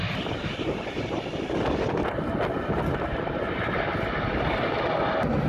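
Jet airliner engines: a KLM Boeing 737 on the runway, then, after a cut about one and a half seconds in, an Air France Airbus A320-family jet climbing out after takeoff. Its engine noise swells louder toward the end.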